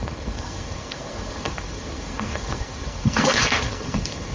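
Mostly quiet room with a few faint taps, and a short rustling scrape about three and a half seconds in.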